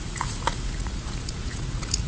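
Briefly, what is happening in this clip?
Beagle chewing a chunk of raw meat.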